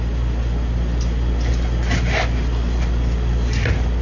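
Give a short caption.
Knife slicing through a rack of smoked pork spareribs on a plastic tray.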